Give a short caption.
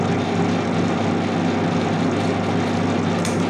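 Steady electrical hum of a microwave oven running on preheat.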